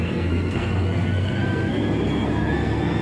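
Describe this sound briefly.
City bus heard from inside the cabin.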